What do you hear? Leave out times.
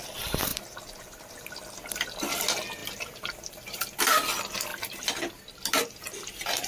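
Steel ladle stirring thick kala chana (black chickpea) curry in an aluminium pressure cooker.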